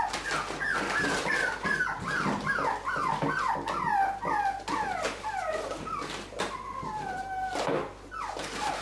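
Cairn Terrier puppies yipping and whimpering: a quick, overlapping string of short high calls, each falling in pitch, with a few longer drawn-out whines. Scattered short crackles of the paper sheet they are attacking come through between the calls.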